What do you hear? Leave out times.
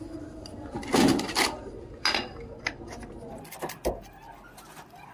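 Teflon (PTFE) thread-seal tape being wound around the threads of a brass pipe fitting, with soft rustles and irregular small clicks and clinks as the brass fittings are handled.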